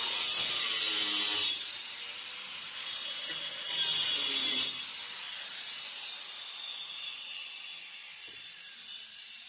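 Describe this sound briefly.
Electric angle grinder with a cutting disc, whining at high speed and cutting into a PVC drain pipe. Its pitch sags and wavers while the disc is biting into the plastic.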